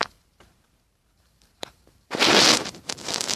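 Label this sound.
plastic bag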